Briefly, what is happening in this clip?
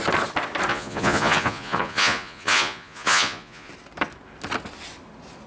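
SOG Vulcan Tanto folding knife slicing through a sheet of brown paper: an irregular string of crisp snaps and short slicing swishes, a couple of dozen in all.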